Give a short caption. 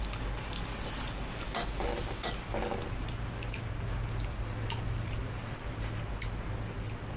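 Eating pakhala by hand: scattered light clicks and taps as fingers scoop water rice and fry against a steel bowl and steel plates, with soft chewing between them, over a faint low hum.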